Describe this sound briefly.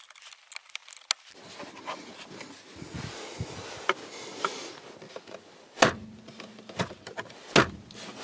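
A new plastic steering column cowling on a BMW F30 3 Series being handled and pressed into place around the steering column, giving scattered small plastic clicks and rustling.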